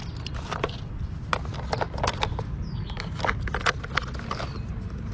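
Plastic clicks and taps of toy wheels and axles being handled and pushed onto a plastic toy garbage truck, scattered irregularly over a steady low background rumble.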